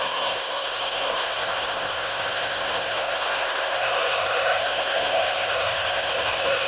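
Handheld electric drill running steadily as it bores a small pilot hole through a powder-coated metal chassis panel, its motor whine dipping slightly in pitch about three and a half seconds in as the bit cuts. A brief rougher, grinding noise comes near the end.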